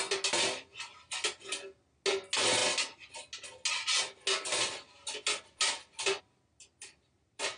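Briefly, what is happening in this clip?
Metal air fryer accessories clinking and clattering as they are handled, a run of short irregular knocks, some leaving a brief metallic ring.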